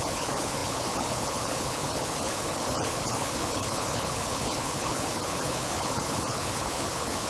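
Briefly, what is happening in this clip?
Plaza water fountain with dozens of vertical jets spraying up and splashing steadily back into its pool, a constant rushing of water.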